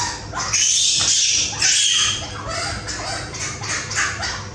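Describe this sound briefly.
Baby monkey crying in fear.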